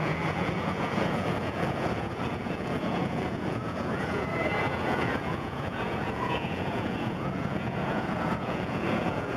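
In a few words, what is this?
roller coaster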